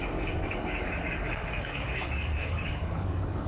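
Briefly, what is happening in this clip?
Steady high buzzing of insects in the background.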